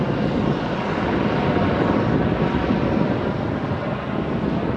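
Bell 429 twin-turbine helicopter flying past: steady rotor and turbine noise, loudest about two seconds in and easing slightly near the end as it moves away.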